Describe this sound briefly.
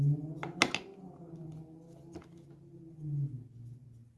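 Skullcandy Sesh earbuds being set into their plastic charging case.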